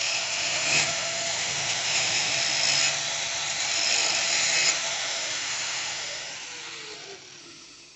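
Handheld electric angle grinder working on a steel bracket under a truck body: a steady grinding noise with a motor whine. About five and a half seconds in it is switched off and winds down, the whine falling in pitch until it stops.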